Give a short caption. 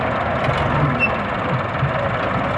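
Caterpillar 966F wheel loader's six-cylinder diesel engine working hard, revving up and dropping back several times as it scoops and lifts sand, with the farm tractor's diesel idling alongside.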